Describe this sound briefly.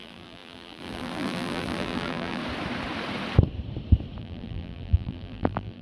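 Rain-swollen stream of muddy runoff rushing and splashing over rocks.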